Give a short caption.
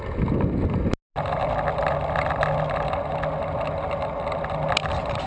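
Wind rushing over an action camera's microphone and road noise from a road bicycle riding along a highway.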